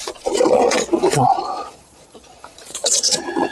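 Handling noise from a hoverboard's Velcro strap and plastic housing: irregular rustling and rubbing with a click, then, after a brief lull, a short run of sharp crackles about three seconds in.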